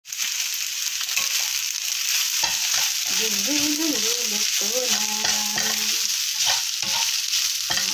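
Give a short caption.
Wooden spatula stirring and scraping fried rice around a nonstick frying pan, over the sizzle of the rice frying.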